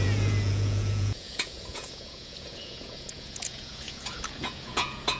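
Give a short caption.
A tractor pulling a hay-laden trailer passes close by, its engine a loud, steady low drone that slowly fades.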